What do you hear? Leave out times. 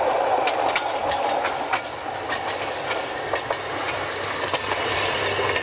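Canadian Pacific diesel locomotive 4069 passing slowly.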